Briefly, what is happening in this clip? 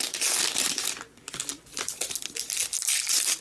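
Foil wrapper of a 2017 Topps Fire baseball card pack crinkling and tearing as it is opened by hand, in runs of rustling with two short pauses.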